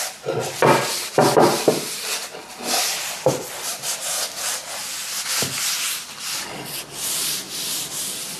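A folded paper towel rubbing canola oil over a red ironwood cutting board in steady back-and-forth strokes, with a few short squeaks about half a second in and a light knock as the board is tilted.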